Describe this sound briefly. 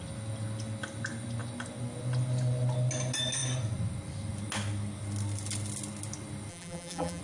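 Metal spoon clinking against a small ceramic bowl as fish sauce is spooned in: a few light clinks.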